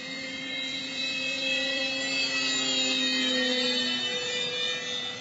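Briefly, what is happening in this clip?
Electric motor and propeller of a Parkzone P-47 radio-control model plane, a steady whine as it flies overhead.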